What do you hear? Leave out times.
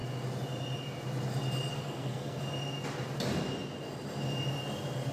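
Industrial forging hammer striking red-hot steel in its dies.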